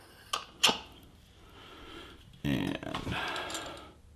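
Pump parts being handled and fitted together: two light clicks about half a second apart, then a longer scraping rub as the stainless pump head is pushed onto the pump's plastic motor housing.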